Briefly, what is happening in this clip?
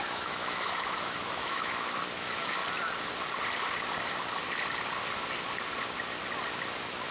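Shallow, clear freshwater creek flowing and gurgling along a grassy bank, a faint, irregular rippling with small crackles.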